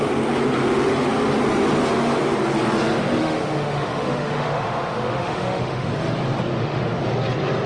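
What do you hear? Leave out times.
USRA Limited modified dirt-track race cars' V8 engines running hard as the field races around the oval.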